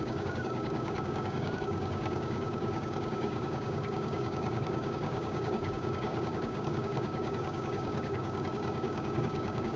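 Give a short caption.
Brother BP1530L embroidery machine stitching out a design, running steadily, with a thin high whine that dips briefly a few times.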